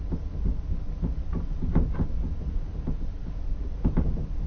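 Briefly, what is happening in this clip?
Marker pen writing on a whiteboard: a run of light taps and scratchy strokes.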